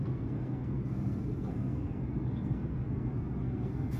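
R142-family New York subway car standing at the platform with its doors closed, its on-board equipment giving a steady low hum. There is a short knock right at the start.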